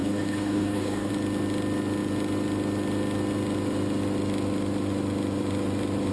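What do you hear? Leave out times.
Schweizer 300 light helicopter's piston engine and rotor running steadily, heard from inside the open cockpit. It is a loud, even drone with no change in pitch or level.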